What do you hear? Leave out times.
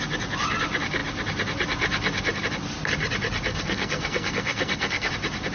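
Crayon rubbed back and forth on paper in fast shading strokes, a faint steady scratching.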